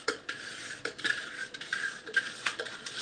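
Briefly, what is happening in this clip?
A utensil scraping and tapping against a bowl as buttered cookie crumbs are emptied out, with many small irregular clicks and knocks.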